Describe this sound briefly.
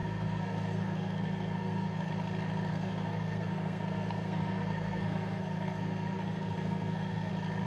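A loud, steady low mechanical hum that never changes in pitch.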